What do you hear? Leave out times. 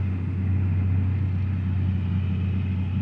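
International 756 tractor running steadily while cutting oats: a constant low engine hum with fainter higher whining tones over it.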